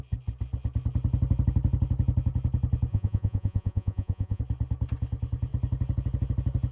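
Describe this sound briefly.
Motorcycle engine with an even thumping idle that picks up into a louder, faster run, its pitch rising as the bike accelerates away.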